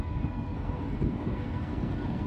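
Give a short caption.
WAG-9H three-phase electric locomotive rolling slowly past at close range: a low rumble with a steady electric whine, growing louder as it draws near.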